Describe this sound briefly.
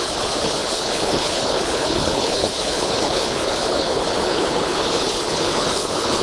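Oxy-fuel cutting torch cutting through steel plate: the flame and high-velocity cutting-oxygen jet make a steady hiss.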